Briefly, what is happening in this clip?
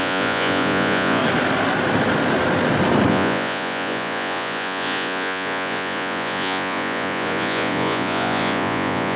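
International Harvester 1455 XL tractor's diesel engine running as it drives slowly past, over a steady murmur of crowd voices.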